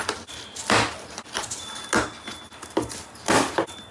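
Scissor blades stabbing through the taped seam of a cardboard box, a sharp punch about once a second with softer taps between.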